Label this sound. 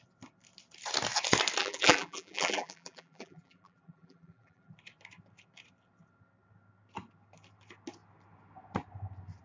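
card pack wrapper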